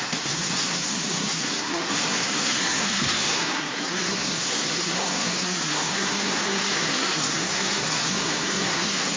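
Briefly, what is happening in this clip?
Motorcycle engine noise, loud and steady, as the riders circle the wooden wall of death at speed.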